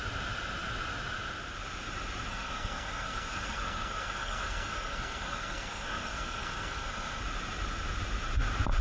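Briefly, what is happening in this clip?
Steady rushing roar of a large waterfall.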